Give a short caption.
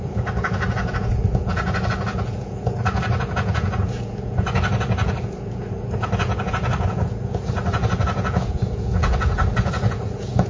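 A coin scraping the coating off a scratch-off lottery ticket in repeated short strokes, with brief pauses between them.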